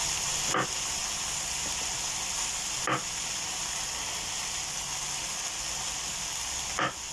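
A small kitchen knife knocking down onto a bamboo chopping board four times, cutting the ends off mushroom stalks, over a steady sizzling hiss from the pan on the stove.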